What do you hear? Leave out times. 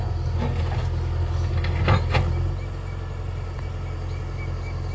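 JCB 3DX Xtra backhoe loader's diesel engine running steadily while the backhoe bucket pushes a large boulder.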